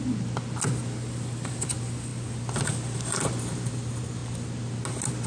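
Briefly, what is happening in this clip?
Small plastic clicks and taps as a Tyco HO slot car is handled and turned around on its plastic track, about six in all.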